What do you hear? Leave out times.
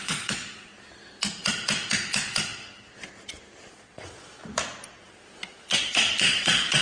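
Hammer striking a steel chisel wedged in the joint of a 1936 Caterpillar RD-4 brake band, driving the bolted top section of the band apart.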